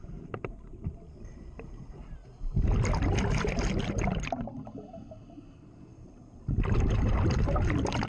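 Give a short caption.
Scuba diver breathing through a regulator underwater.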